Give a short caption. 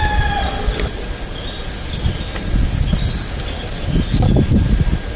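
A rooster crowing.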